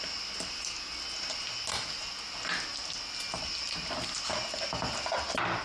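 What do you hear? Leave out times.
Handling sounds of bamboo skewers being pushed through raw chicken on a metal rotisserie spit: scattered soft clicks, taps and squelches.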